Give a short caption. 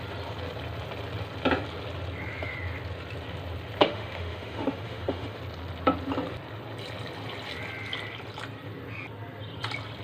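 A pot of dal cooking on a gas stove with a steady hiss, while a wooden spoon stirs it and knocks sharply against the aluminium pot several times.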